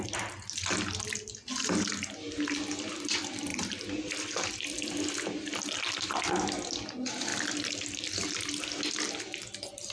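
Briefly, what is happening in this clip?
A hand squishing and kneading raw chicken pieces in a thick, wet masala batter for chicken 65 in a steel bowl: irregular wet squelches, one after another, that do not stop.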